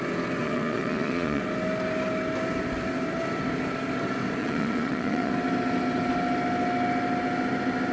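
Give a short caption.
OMG MB225 twin-shaft paddle mixer running empty: the drive motor and gearbox hum and whine steadily.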